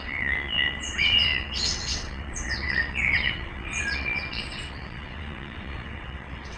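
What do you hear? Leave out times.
Several songbirds chirping and singing, short high chirps and trills coming in three busier stretches with scattered calls between, over a steady low background rumble.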